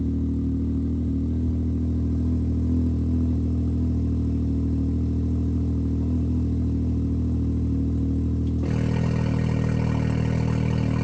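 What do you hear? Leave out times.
2020 Can-Am Maverick X3 Turbo's turbocharged three-cylinder engine running through an Ironclad Industries Reaper exhaust, a 3-inch catless downpipe and non-resonated valved muffler.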